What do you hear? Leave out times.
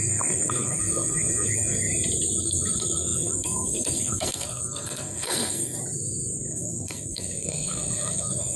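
Steady high-pitched drone of insects in riverside vegetation, with birds chirping faintly and a few sharp clicks scattered through.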